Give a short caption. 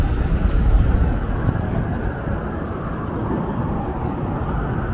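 City street traffic.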